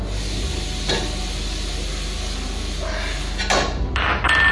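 Steel spatula knocking and scraping in a stainless-steel kadhai: a light knock about a second in, another a little before four seconds, then a louder scrape with a ringing metallic tone about four and a half seconds in.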